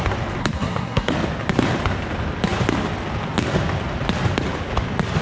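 Starmine fireworks barrage: shells launching and bursting in quick, irregular succession, about two sharp bangs a second over a continuous low rumble.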